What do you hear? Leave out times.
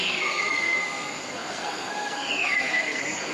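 Young macaques giving high, whistle-like squeals.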